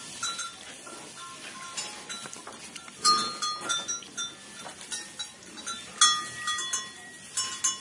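Cow bell clinking irregularly: many short ringing notes at the same few fixed pitches, a clink every half second or so.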